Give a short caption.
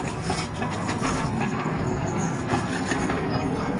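Small crawler bulldozer at work: its diesel engine running steadily under load, with the steel tracks clanking and squealing and rock scraping under the blade.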